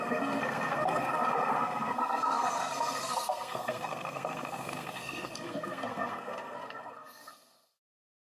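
Bubbling, gurgling underwater noise with a few sharp ticks, fading out about seven and a half seconds in.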